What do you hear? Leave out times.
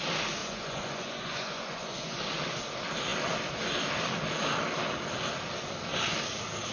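Oxy-fuel torch flame hissing steadily as it heats seized bolts on a radiator tank so they can be backed out, with a few faint knocks of a ratchet on the bolts.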